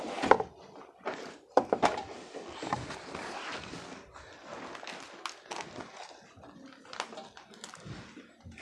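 Handling noise from someone crawling in a crawlspace: scattered knocks, taps and rustling. The loudest are a sharp knock under half a second in and a cluster of knocks about one and a half seconds in.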